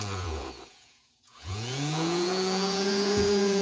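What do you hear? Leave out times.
Corded electric sander switched on briefly and off.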